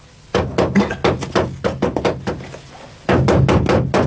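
Rapid, insistent knocking on a wooden door, about four knocks a second, in two bouts with a short pause between.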